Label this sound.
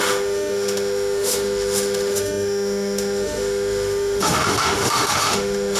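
welding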